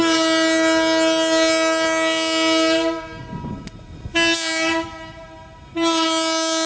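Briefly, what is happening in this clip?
Multi-tone air horn of an approaching streamlined stainless-steel passenger diesel locomotive, sounding two long blasts, a short one and a long one: the grade-crossing signal.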